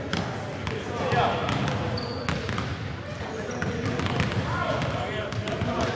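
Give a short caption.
Basketballs bouncing on a gymnasium's hardwood floor, with indistinct voices, all echoing in the large hall.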